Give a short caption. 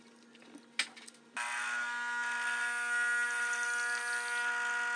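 A steady electrical hum.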